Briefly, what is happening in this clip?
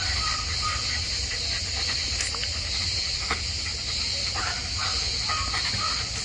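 A steady high-pitched insect chorus with a low rumble underneath, and a large dog panting, with a few short faint whines early on.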